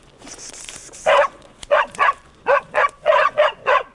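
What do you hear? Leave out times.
Pig dog barking at a bailed wild pig (a sow): fast runs of sharp barks with short pauses. This is the bay that tells hunters the dog has the pig held up.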